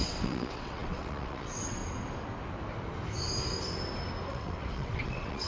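A train running past with a steady rumble, its wheels giving a high squeal that comes and goes about four times.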